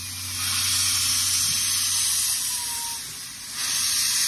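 Steam locomotive's cylinder drain cocks blowing off steam as it starts away with its train, a loud hiss in two long blasts: one of about two and a half seconds, then after a brief dip another of about a second that cuts off sharply.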